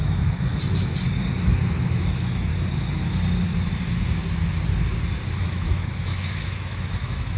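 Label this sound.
outdoor ambience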